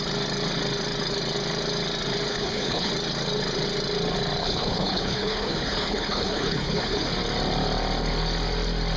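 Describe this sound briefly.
Vintage British Seagull 102 outboard motor, a single-cylinder two-stroke, running steadily in a test barrel with its propeller churning the water.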